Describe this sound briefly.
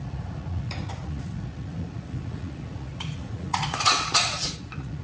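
Kitchen utensils and dishes clinking and clattering.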